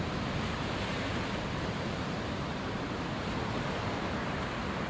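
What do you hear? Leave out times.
Ocean surf breaking and washing up the beach: a steady rushing noise that holds even throughout.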